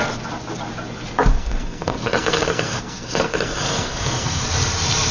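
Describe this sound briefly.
Razor plane shaving a balsa glider wing to taper and bevel it: repeated strokes of soft, hissing scraping as the blade peels off curled shavings, broken by scattered sharp clicks and knocks.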